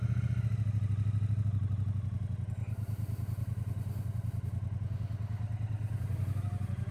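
Triumph Bonneville T120's parallel-twin engine running at low revs as the motorcycle rolls slowly, a steady pulsing exhaust note with no change in speed.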